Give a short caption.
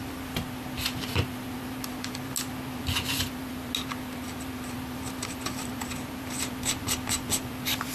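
Small metal clicks and clinks as the parts of a vintage Sachs Torpedo Jet coaster-brake hub are handled and fitted: sprocket, axle nuts and washers.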